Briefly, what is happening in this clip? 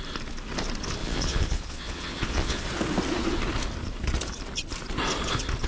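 170mm-travel enduro mountain bike riding down rough singletrack: tyres and frame clattering and knocking over rocky ground in a steady stream of sharp rattles, with wind rushing on the microphone.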